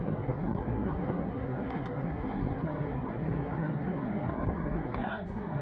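Steady road and engine noise of a moving car, heard from inside the cabin. A voice comes in near the end.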